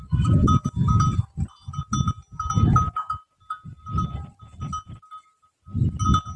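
Camel calling in a run of short, low calls, with a pause about two-thirds of the way through and a steady thin ringing tone behind them.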